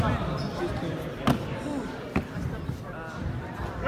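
A basketball bounced twice on a hardwood gym floor, the shooter dribbling at the free-throw line before the shot, amid spectators' chatter.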